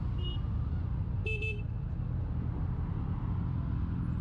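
Steady low motorcycle engine and road rumble, with a brief high beep near the start and a louder horn toot about one and a half seconds in.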